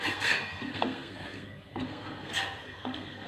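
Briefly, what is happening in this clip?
Wooden spatula stirring palm-sugar syrup in a stainless steel pot, scraping and knocking against the pot's sides and bottom in irregular strokes.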